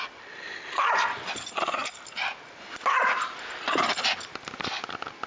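Pomeranian barking: about five short, sharp barks, the loudest about one and three seconds in.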